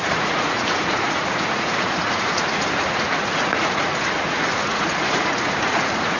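Steady rain falling, an even hiss of drops, with a single sharp tap a little past halfway.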